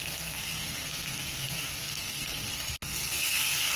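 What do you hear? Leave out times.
Onion-and-spice masala sizzling and bubbling in oil in a nonstick pan, with a wooden spatula stirring now and then.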